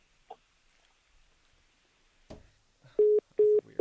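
Phone line's call-ended tone: three short, identical beeps at one pitch, evenly spaced, coming near the end after a quiet stretch with a single click.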